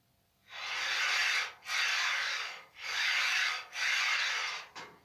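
Four rubbing, rasping strokes of about a second each, one after another, starting about half a second in.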